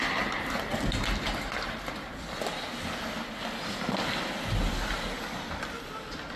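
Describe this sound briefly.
Indoor ice hockey practice: skates scraping the ice under three sharp clacks of sticks and pucks.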